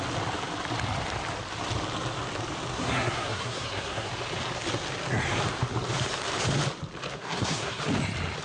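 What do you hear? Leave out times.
Dry cement mix poured from a paper bag into a water-filled plastic snap jacket around a piling: a continuous rushing hiss.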